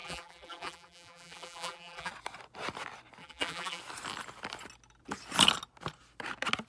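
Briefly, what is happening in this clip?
A small cardboard box being slid open and handled, with the loose metal sewing-machine presser feet inside clinking and scraping against each other. Irregular clicks and rustles.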